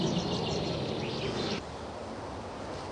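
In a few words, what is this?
bird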